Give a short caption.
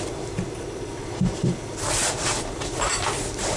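Soft, slightly sticky yeast dough being kneaded by hand on a pastry mat: quiet soft pressing and squishing.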